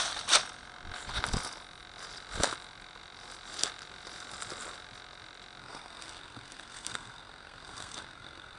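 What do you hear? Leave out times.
A radio-controlled model aeroplane coming down into dead bracken and grass.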